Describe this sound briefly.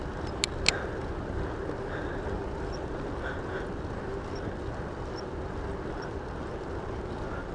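Bicycle rolling along a paved trail: steady wind noise on the microphone over the rumble of the tyres on asphalt.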